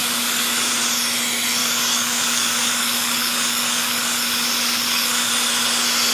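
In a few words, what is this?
heat gun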